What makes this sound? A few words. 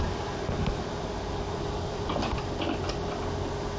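metal handling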